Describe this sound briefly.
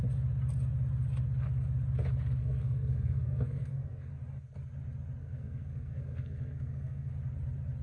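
Third-generation Toyota 4Runner idling steadily while stopped on the rocks.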